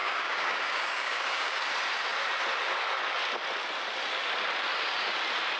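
Steady road and traffic noise from driving in busy city traffic, with a brief click about three and a half seconds in.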